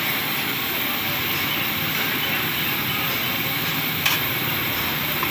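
Samosas deep-frying in a kadai of hot oil: a steady sizzle over the low rumble of the gas burner beneath it, with one sharp knock a little after four seconds in.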